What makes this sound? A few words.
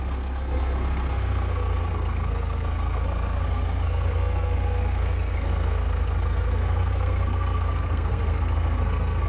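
engine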